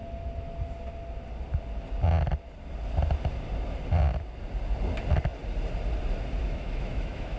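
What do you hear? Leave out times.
Aircraft engine and propeller drone heard inside the jump plane's cabin, with several sharp knocks and thumps of jumpers moving about.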